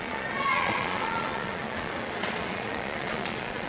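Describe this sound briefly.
Badminton rackets striking a shuttlecock during a doubles rally.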